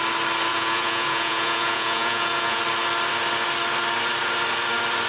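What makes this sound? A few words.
coffee grinder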